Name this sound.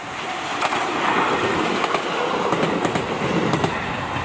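train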